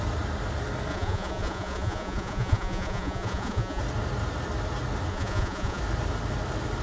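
Steady low background hum and rumble at an even level, with no distinct events.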